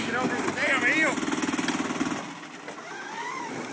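Gas golf cart engine running hard under load as the cart tries to climb a loose chert pile, then falling away about two and a half seconds in as the climb fails.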